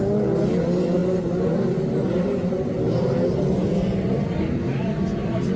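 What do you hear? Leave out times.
Several Brisca F2 stock car engines running together on the track, loud and steady, their pitch rising and falling as the cars accelerate and ease off.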